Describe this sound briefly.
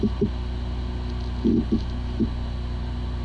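A hard drive spinning up.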